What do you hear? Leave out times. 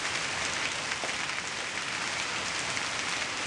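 Hailstorm downpour of rain and hail pelting the ground, a dense, steady patter with scattered sharper ticks.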